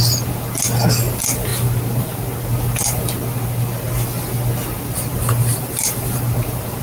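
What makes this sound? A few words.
microphone hum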